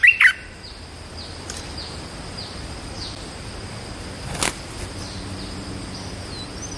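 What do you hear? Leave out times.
A caged decoy songbird, which the title calls 'nok krong ta daeng' (red-eyed cage bird), sings short bursts of rapid chirping notes.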